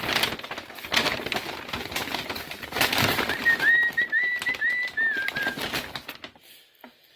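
Crackly rustling and handling noise with many small clicks that stops about a second before the end. A run of short, high chirping notes sounds around the middle.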